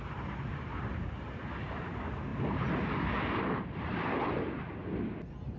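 Blue Angels F/A-18 Super Hornet jet flying past low, its twin jet engines running loud, the noise swelling to a peak about three to four and a half seconds in and then falling away.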